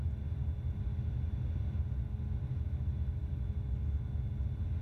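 Steady low drone of an Evektor SportStar's Rotax 912 engine and propeller, heard inside the cockpit in flight, with a few faint steady tones above the rumble and no change in power.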